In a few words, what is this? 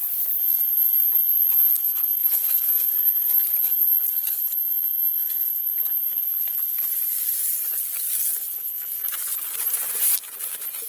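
plastic sheet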